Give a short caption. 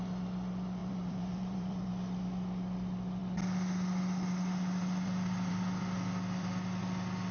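Rice combine harvester's engine running steadily under load as it cuts rice, a constant low hum.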